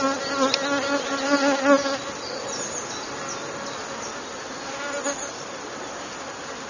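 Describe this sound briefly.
Buckfast honey bees buzzing in numbers around their hive entrances, a steady hum.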